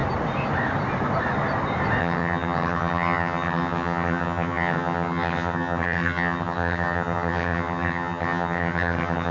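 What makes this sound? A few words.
crow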